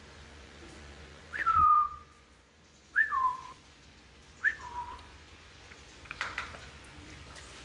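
Belgian Malinois puppy whining for its food: three short high whines, each sliding downward, a second or so apart. A few sharp clicks follow near the end as the food bowl goes down on the tile floor.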